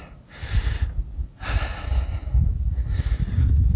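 A man breathing hard through the mic as he walks in deep snow, four long breaths with short gaps between them, over a low rumble.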